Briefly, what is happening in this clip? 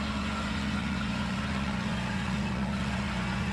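Old Landini farm tractor's diesel engine idling steadily at an even pitch, hitched to a tractor-pulling sled.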